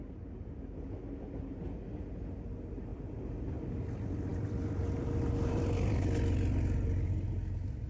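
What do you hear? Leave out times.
A passenger train running past on a curve as it climbs a grade.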